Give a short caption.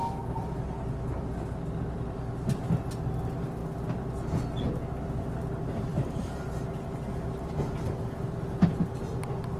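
Diesel generator engine of a JR East HB-E300 series hybrid railcar running, heard from inside the car.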